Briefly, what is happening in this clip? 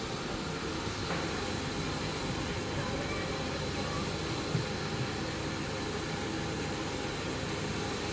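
GWR 5700 Class pannier tank locomotive standing in steam while its tanks are filled from a water column: a steady rushing noise of water and escaping steam.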